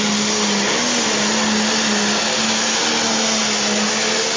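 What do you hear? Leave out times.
John Deere Pro Stock pulling tractor's turbocharged diesel running flat out while pulling the sled.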